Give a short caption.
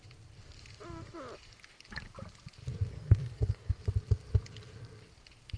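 Underwater sound as heard through a diving camera's housing: water rushing and bubbling around a spearfisher.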